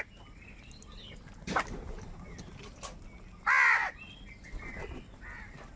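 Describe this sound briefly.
A flock of house crows cawing: harsh calls in quick runs of three to six, with short pauses between runs.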